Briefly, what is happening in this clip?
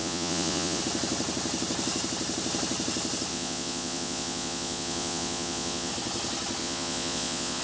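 A band sawmill running steadily while a mahogany slab is fed by hand through the blade: a constant machine hum with the hiss of the cut on top.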